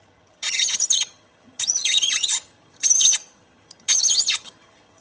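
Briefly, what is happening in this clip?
M3 spiral tap in a T-handle tap wrench, turned by hand, cutting threads into a motherboard tray.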